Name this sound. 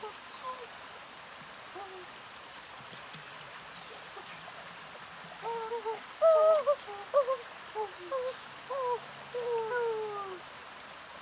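animal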